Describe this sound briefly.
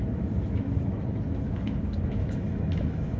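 Steady low rumble of a vehicle heard from inside while it moves, with a faint steady hum above it.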